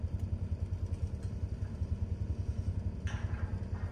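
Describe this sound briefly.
New Holland loader's diesel engine idling with a steady low throb.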